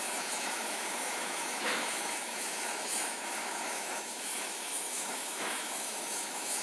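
Oxy-acetylene torch burning steadily with an even hiss, its flame held on a copper-to-steel pipe joint that is being heated for silver brazing.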